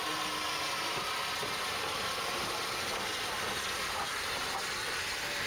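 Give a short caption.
Rebuilt Bulleid Battle of Britain class steam locomotive 34053 drawing into the station with its train: a steady hiss of steam over the running of the engine and coaches.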